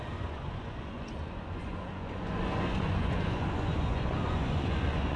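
Busy city street ambience: a low vehicle engine rumble under a general hubbub of passers-by, getting louder about two seconds in.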